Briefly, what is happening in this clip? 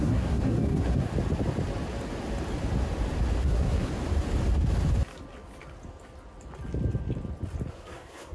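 Outdoor wind gusting over the microphone in uneven low surges, under a faint steady hum.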